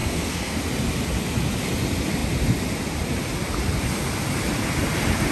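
Surf breaking and washing up on a sandy beach, a steady rushing noise, with wind rumbling on the microphone.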